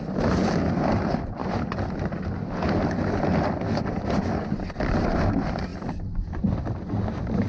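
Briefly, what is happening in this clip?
Wind buffeting the microphone over the irregular crackle and rustle of a small boat's mainsail cloth being gathered by hand onto the wooden boom as the sail comes down.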